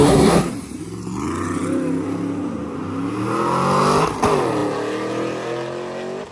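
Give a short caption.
Two drag cars, a twin-turbo Chevelle and a manual-shift F-body Camaro/Firebird, launching and running hard down the drag strip.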